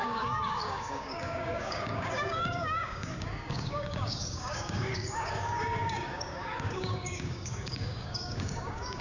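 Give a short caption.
A basketball being dribbled and bounced on a hardwood gym floor during play, with players' and coaches' voices calling out in a large indoor hall.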